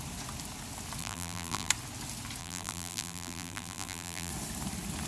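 Chicken sizzling on an open charcoal grill in the rain, a steady hiss and patter with scattered small crackles.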